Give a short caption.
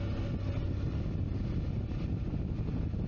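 Suzuki DL650 V-Strom's V-twin engine running under way over a heavy low rumble, its pitch rising and falling several times as the speed changes.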